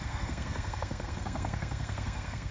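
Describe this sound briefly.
RAF Boeing Chinook tandem-rotor helicopter hovering low and close by, its two rotors and twin turboshaft engines running at steady power. The sound is a continuous loud rotor noise with a rapid even beat and a steady high turbine whine over it.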